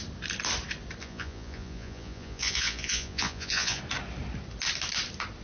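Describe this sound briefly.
Pokémon trading card booster packs and cards being handled: scattered sharp clicks and snaps of cards.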